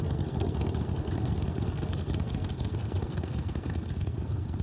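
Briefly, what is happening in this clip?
Supercharged custom chopper motorcycle's engine running steadily as the bike is ridden slowly around, a continuous low engine note with small swells in level.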